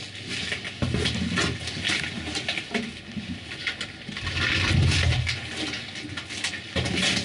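Handling noise from a tractor's lead-acid battery being picked up off a concrete floor and carried in a small room: scattered knocks, clicks and steps, with one heavier thump about five seconds in.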